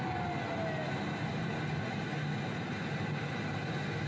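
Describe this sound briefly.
Ambulance siren heard from inside the cab: one wail rises briefly.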